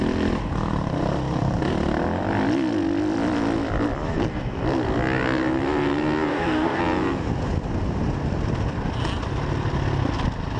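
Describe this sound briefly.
Motocross dirt bike engine revving up and down as it rides the track, heard close up from a camera mounted on the bike itself, with the rise and fall of the throttle repeating through the corners and straights.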